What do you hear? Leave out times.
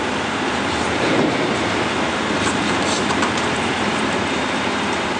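Heavy diesel engine of the truck hauling the house on its multi-axle trailer, running steadily with a continuous rumbling hum.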